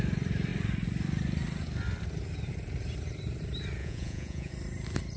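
Outdoor ambience: a steady low rumble with faint, scattered high chirps, and one sharp click about four and a half seconds in.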